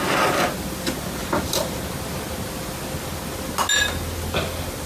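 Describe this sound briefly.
A small spoon clinking against a glass jar and a small bowl while baking soda is scooped into water: a few light taps.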